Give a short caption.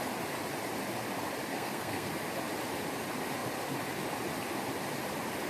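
Shallow rocky river rushing steadily over stones, a continuous even rush of water.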